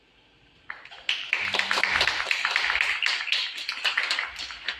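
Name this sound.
applause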